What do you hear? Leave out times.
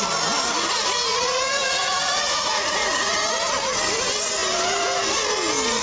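Small engines of several radio-controlled racing cars running at once, a high buzzing whose pitch keeps rising and falling as the cars accelerate and brake round the track, now and then dropping sharply as a car passes.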